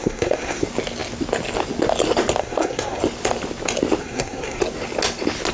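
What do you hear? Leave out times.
Close-miked biting and chewing of a toasted steak-and-cheese sub on crusty herb-and-cheese bread.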